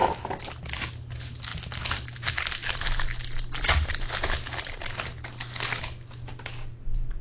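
Crinkling and rustling of wrapper and plastic as football trading cards are handled. It is dense for most of the time and thins to a few light clicks near the end.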